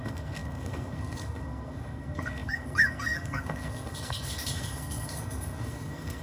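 Miniature pinscher puppies, just under five weeks old, giving a quick run of several short high-pitched yips and whimpers about three seconds in, then one faint yelp near the end, over a steady low hum.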